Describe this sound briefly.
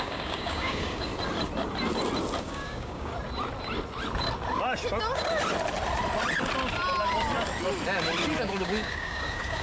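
Electric radio-controlled car driving over gravel.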